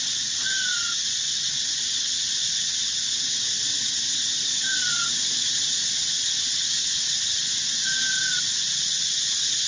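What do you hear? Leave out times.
Steady, loud high-pitched drone of a forest insect chorus.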